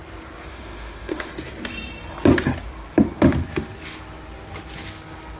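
Hand knocking on and handling the magnetic levitation globe's plastic base on a wooden desk: a few light clicks, then three sharp knocks about two and a half seconds in, the first the loudest.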